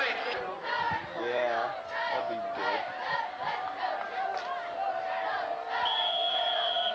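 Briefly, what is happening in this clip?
Football spectators cheering and yelling, many voices at once.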